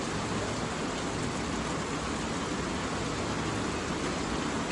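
Heavy rain pouring down, a steady, even hiss with no let-up.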